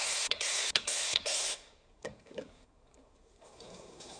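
A power tool spinning out a bolt at the front of a BMW M70 V12 in four quick bursts, followed by a few light clicks.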